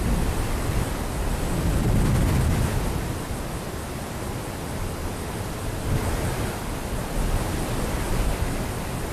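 Wind buffeting the microphone: a steady rumbling hiss that swells briefly about two seconds in.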